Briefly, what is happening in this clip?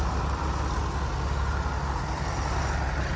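A heavy truck's diesel engine running.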